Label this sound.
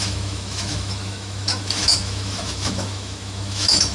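griddle scraping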